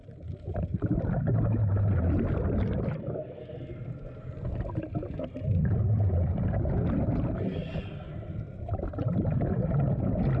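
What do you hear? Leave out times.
Scuba diver breathing through a regulator underwater.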